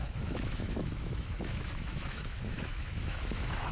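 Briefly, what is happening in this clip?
Mountain bike descending a dry, rocky dirt trail: wind buffeting the camera microphone in a steady low rumble, with frequent short clatters as the tyres and bike hit stones and bumps.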